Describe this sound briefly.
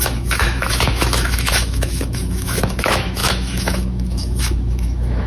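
Tarot cards being shuffled and handled by hand: a run of soft, irregular card flicks and clicks, with a few sharper snaps among them.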